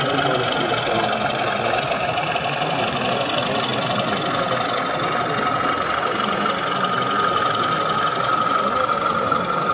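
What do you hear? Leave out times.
Sound-fitted O gauge model of a BR Class 37 diesel locomotive running slowly.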